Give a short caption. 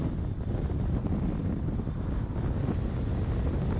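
Steady rumble of wind on the microphone and road noise from a moving car.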